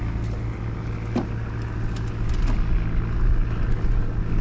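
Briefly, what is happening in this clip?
A boat engine idling steadily with a low, even hum. A few sharp clicks and knocks come over it as fish are handled in plastic crates.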